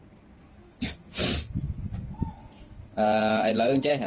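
A man's short, sharp rush of breath through the nose or mouth, like a sniff or stifled sneeze, about one and a half seconds in, between pauses in his talk; he starts speaking again near the end.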